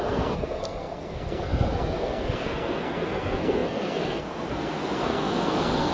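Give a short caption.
Small surf waves washing onto a sandy beach, with wind buffeting the microphone in a steady, gusty rush.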